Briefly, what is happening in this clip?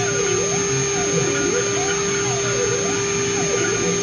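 STYLECNC ST6060H CNC mill carving crystal.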